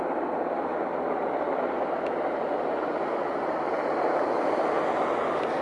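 Sikorsky Black Hawk-type helicopter flying past, its rotors and turbines giving a steady noise that swells slightly about four to five seconds in.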